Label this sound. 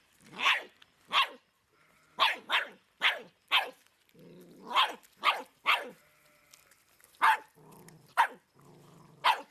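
dog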